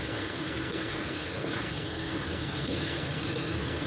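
Tempeh and chicken frying in hot oil with a cooked spice paste, a steady sizzle, with a few light knocks of the spatula as they are stirred.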